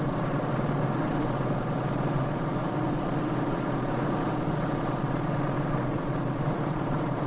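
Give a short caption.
Light aircraft's piston engine and propeller droning steadily in flight, heard from inside the cabin.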